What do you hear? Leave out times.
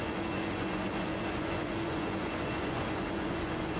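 V/Line N Class diesel locomotive, with its EMD 645 V12 two-stroke engine, running steadily at the platform as a constant loud drone with a low hum.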